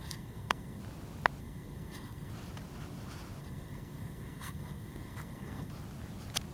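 Three sharp clicks, the loudest about one and a half seconds in and the last near the end, with faint scratchy ticks between them over a steady low hum.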